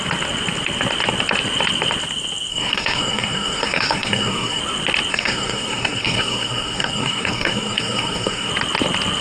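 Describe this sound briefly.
Wood campfire crackling.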